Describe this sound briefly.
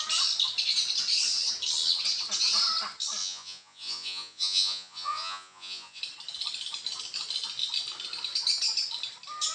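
Edible-nest swiftlet calls: high, rapid chattering twitters in runs, a lure sound played to draw swiftlets into a swiftlet house.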